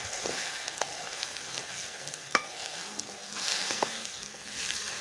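Masala-coated country chicken pieces sizzling in a steel pot while a ladle stirs them. A few sharp clinks come from the ladle against the pot.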